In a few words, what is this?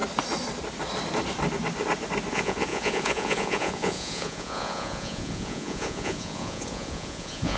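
pen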